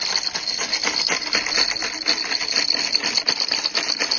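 A plastic pen holder full of pens being shaken by hand, rattling in a fast, dense clatter, over a steady high-pitched whine.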